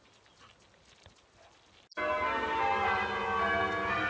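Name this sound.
church bells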